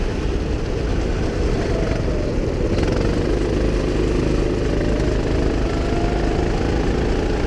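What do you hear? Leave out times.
Go-kart engine running hard through a lap, loud and steady.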